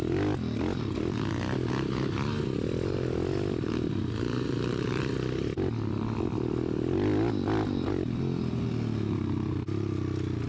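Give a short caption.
Pit bike's single-cylinder four-stroke engine heard up close from on the bike, running under load with its pitch rising and falling as the throttle is worked. Knocks and rattles from the bike as it goes over a rough dirt trail.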